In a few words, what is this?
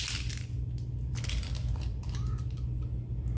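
bottle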